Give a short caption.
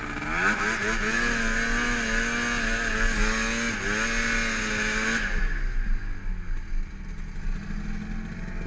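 Ski-Doo MXZ snowmobile's two-stroke engine revving up and down as the sled works through deep snow.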